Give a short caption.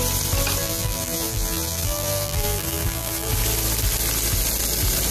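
Beef steaks, sliced red onions and butter frying in a metal baking tray on a portable butane stove: a steady sizzle.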